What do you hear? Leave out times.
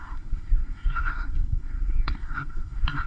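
Geese honking: a regular series of evenly spaced honks.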